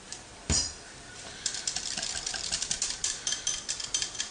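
A utensil briskly whisking melted butter and dry rub in a measuring cup: a fast, irregular run of clinks that starts about two seconds in, after a single thump about a second in.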